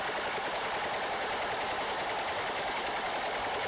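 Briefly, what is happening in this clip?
Very loud, distorted machine-gun fire, a continuous rapid rattle.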